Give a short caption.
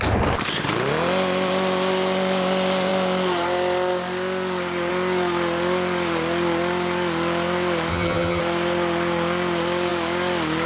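Walk-behind gas lawn mower running with its blade set low to cut into the thatch.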